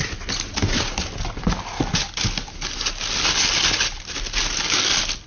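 A cardboard gift box being opened by hand: taps and scrapes from the lid, then tissue paper rustling and crinkling inside. A single sharp thump near the end.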